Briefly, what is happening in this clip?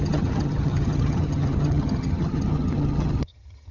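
Loud rumble inside a Škoda Felicia's cabin as it drives over rough grassy ground: engine and road noise with many small rattles and knocks from the bumps.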